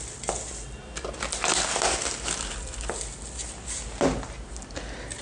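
Crinkling of a shiny stand-up food pouch and dry rustling of dried flower petals and leaves being taken out by hand and dropped onto a plate, in scattered crackles, with one sharper tap about four seconds in.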